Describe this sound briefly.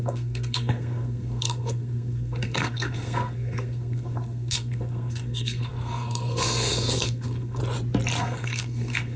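A person chewing Flamin' Hot Cheetos mac and cheese close to the microphone, with many short, irregular mouth clicks. A steady low hum runs underneath.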